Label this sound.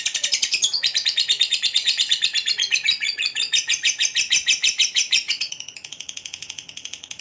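lovebird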